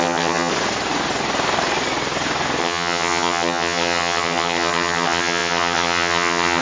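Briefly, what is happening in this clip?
V-22 Osprey tiltrotors running on deck and lifting off: a loud, dense rotor and engine rush with a steady low throb underneath.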